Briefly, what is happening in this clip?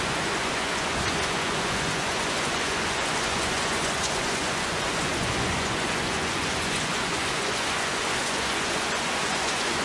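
Heavy rain pouring steadily in a thunderstorm.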